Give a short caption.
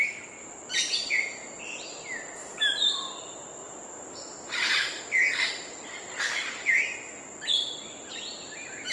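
African grey parrot calls.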